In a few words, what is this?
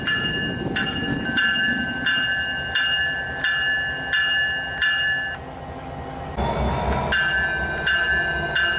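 crossing bell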